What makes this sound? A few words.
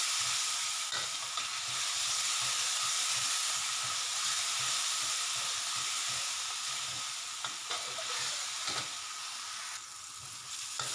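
frying food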